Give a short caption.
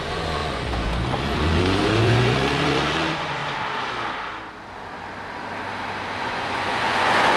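2016 Ford Mustang driving past on the road, accelerating, its engine note rising and falling through gear changes.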